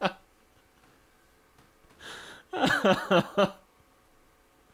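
A person laughing: a breathy intake, then a quick run of short "ha" bursts about three seconds in.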